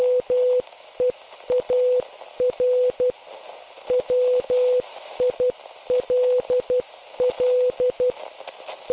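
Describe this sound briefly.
Morse code received on a radio.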